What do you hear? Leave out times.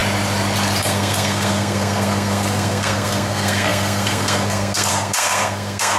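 Steady low electrical hum with faint splashes as a hand works sheep's-milk curd in whey in a steel cauldron.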